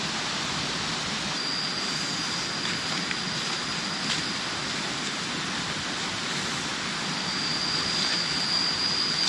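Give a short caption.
Steady tropical forest ambience: an even rushing hiss.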